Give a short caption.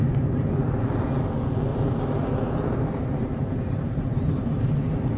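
Fighter jet's engines heard from the ground as it manoeuvres overhead: a steady, deep rumble that holds at one level without any distinct events.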